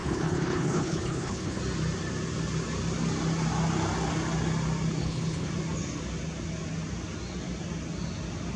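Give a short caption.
Background motor-vehicle noise.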